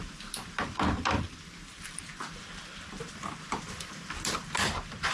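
Plastic push-pin retainer clips on a Ford Bronco's grille panel being pried out with a flathead screwdriver: scattered sharp clicks and snaps of plastic, a cluster about half a second in and another near the end.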